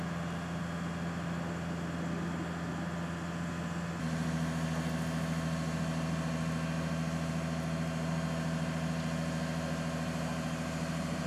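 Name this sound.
crane engine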